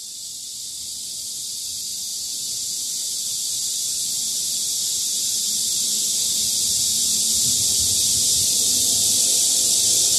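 Dense, steady chorus of cicadas buzzing in trees, high-pitched and growing steadily louder, then cutting off abruptly near the end.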